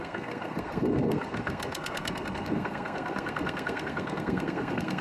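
Single-cylinder diesel engine of a two-wheel walking tractor running steadily while the machine is stuck in mud, with a louder surge about a second in and a rapid, even ticking for a couple of seconds in the middle.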